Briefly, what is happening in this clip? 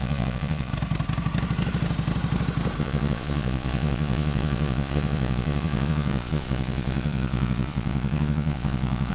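1946 Indian Chief's flathead V-twin running at a high idle just after a cold start. It is still warming up, and will idle down as it warms.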